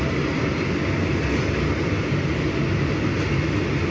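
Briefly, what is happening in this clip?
Train approaching, its rumble growing steadily louder.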